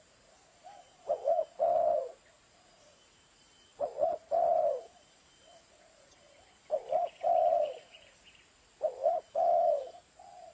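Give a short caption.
Spotted dove cooing.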